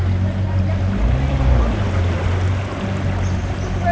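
A boat's motor running with a steady low hum, its note shifting briefly about a second in.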